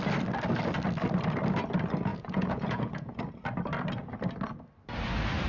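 Crashing and cracking of a wooden building collapsing, with timber and debris clattering down in a thick run of snaps that thins into scattered cracks and stops abruptly about four and a half seconds in. A steady low rumble starts right after.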